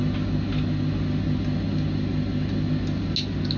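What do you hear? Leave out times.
Steady low hum.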